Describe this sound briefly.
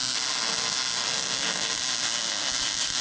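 Wire-feed (MIG) welding arc sizzling and crackling steadily as a bead is run on steel.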